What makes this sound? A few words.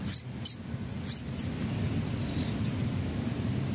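nestling bird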